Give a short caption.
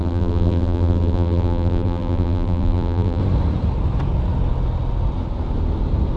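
Motorcycle engine running while riding, its pitch rising and falling with the throttle, over heavy wind rush on the microphone.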